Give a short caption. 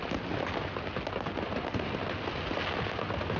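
Fireworks display going off: a dense, continuous run of crackling pops and sharper bangs from crackle-effect shells showering white sparks.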